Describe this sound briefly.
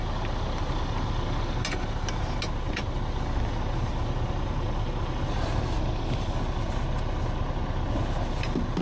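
A heavy truck's engine idling steadily, with scattered light clicks and knocks on top.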